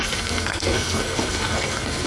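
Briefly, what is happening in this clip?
Food frying in hot oil in a frying pan.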